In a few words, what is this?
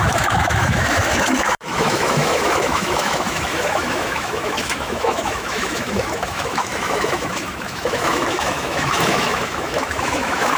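sea waves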